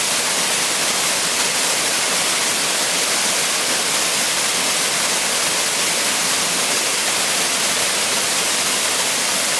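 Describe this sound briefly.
Wide waterfall rushing steadily, a continuous hiss of falling water, strongest in the high pitches and unchanging throughout.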